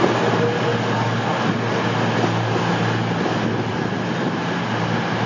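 CrossCountry Class 220/221 Voyager diesel multiple unit moving past along the platform: a steady drone from its underfloor diesel engines with a low hum, over the rumble of its wheels on the rails.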